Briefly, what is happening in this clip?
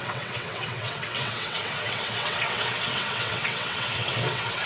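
Marinated chicken pieces sizzling as they are laid into hot oil with fried onions in a cooking pot.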